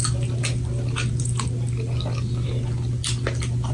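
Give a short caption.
Close-miked chewing and eating sounds, with many scattered short clicks, over a steady low hum.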